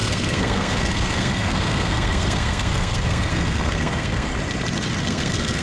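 Racing kart's 125cc two-stroke TAG engine running steadily as the kart drives, heard onboard under a constant rush of noise, with a steady thin whine. A single sharp click comes near the end.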